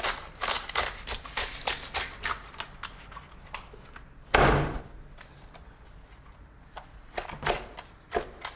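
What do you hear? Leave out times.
A large kitchen knife cracking and crunching through a giant lobster's shell as the lobster is split lengthwise.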